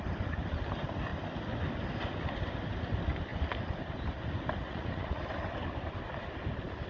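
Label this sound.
wind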